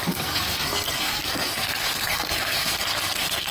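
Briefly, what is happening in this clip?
Batter-coated prawns deep-frying in a wok of hot oil: a steady sizzle with many small crackles and pops.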